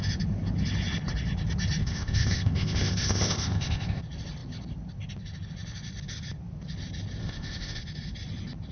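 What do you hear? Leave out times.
Crayola Color Wonder felt-tip marker scrubbing back and forth across coloring paper in steady coloring strokes.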